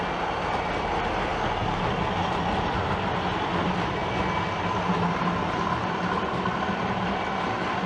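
DCC sound from OO gauge model diesel locomotives: a diesel engine running steadily through the models' small speakers, with a freight train of model wagons rolling past on the track.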